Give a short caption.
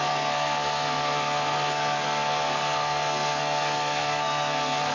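MerCruiser 140 hp sterndrive boat engine running at a steady speed.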